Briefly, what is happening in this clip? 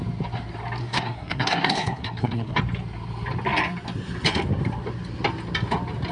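JCB 3DX backhoe loader's diesel engine running steadily under hydraulic load while the backhoe digs, with scattered metal clanks and knocks from the bucket and arm working soil.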